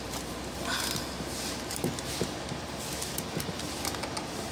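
Small scattered clicks and taps of a metal scissors blade against a small glass glue bottle and a rubber mat as contact cement is scooped and dabbed on, the loudest click about two seconds in, over a low steady hum.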